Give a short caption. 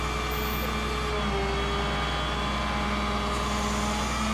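Flatbed tow truck's engine running steadily, its pitch stepping a few times.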